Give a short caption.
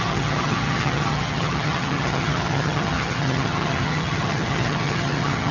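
New Idea 705 Uni System power unit with a Uni Chopper forage harvester running steadily under load while cutting and chopping corn for silage: a continuous engine drone under a dense even rush of machinery noise.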